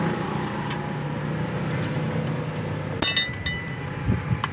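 A small metal part or tool clinks once against the alternator's housing with a brief metallic ring about three seconds in, with fainter ticks before and after, over a steady low background hum.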